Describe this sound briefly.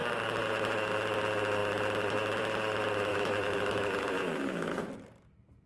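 K&B 11cc (0.67 cubic inch) nitro glow outboard on an RC boat, running on 50% nitro fuel, loud and steady.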